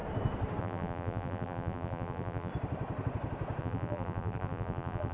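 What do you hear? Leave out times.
Royal Enfield Himalayan's single-cylinder engine running steadily with an even pulse, heard from the moving bike along with road and traffic noise.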